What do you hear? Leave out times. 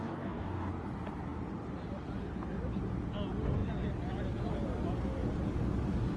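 Pickup truck engines running with a steady low engine note as the trucks roll slowly past.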